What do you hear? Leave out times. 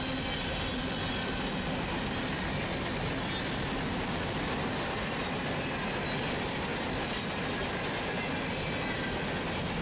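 Freight cars of a coal train rolling past at speed: a steady, loud rumble and clatter of steel wheels on rail, with faint high-pitched wheel squeal at times.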